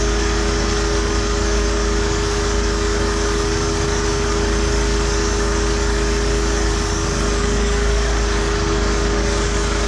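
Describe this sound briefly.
Honeywell 1600-watt portable inverter generator running under load while a pancake air compressor runs off it, a loud steady machine sound with a steady hum from the compressor.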